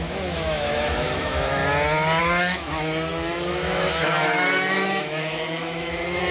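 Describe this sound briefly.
Several small-displacement racing motorcycles running through a corner one after another. Their engines overlap and rise and fall in pitch as they brake, change gear and accelerate away.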